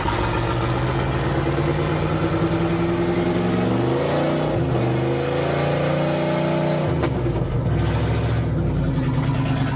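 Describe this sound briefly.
GMC truck's 400 small-block V8 starting on a freshly reprimed fuel system.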